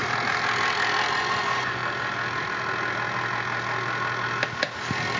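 Electric stand mixer running steadily, its motor humming evenly as it mixes bread dough, with a couple of light clicks about four and a half seconds in.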